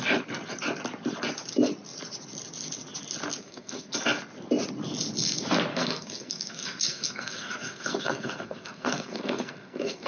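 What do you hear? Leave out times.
Hands rubbing salt into the skin of a raw duck: faint, irregular rustling and gritty crunching, with a few sharper clicks.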